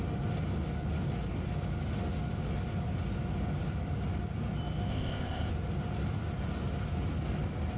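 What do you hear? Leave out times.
Pakistan Railways AGE-30 diesel locomotive running at about 110 km/h, heard from the cab as a steady heavy rumble of engine and wheels.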